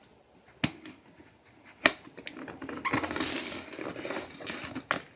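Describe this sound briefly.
A cardboard shipping box being cut open with a folding knife and unpacked: scattered clicks and knocks as it is handled, and repeated scratchy rustling as the tape is slit and the flaps are pulled open.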